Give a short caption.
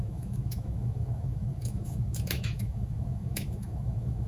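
Scissors snipping through folded construction paper.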